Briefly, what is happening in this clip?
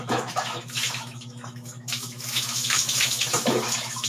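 Water splashing as it is poured from a plastic dipper over a person's head and body and onto a concrete floor during a bucket bath, in several pours with short breaks between them.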